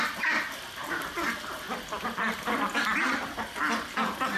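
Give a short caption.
A flock of young domestic ducks quacking and calling continuously, many voices overlapping.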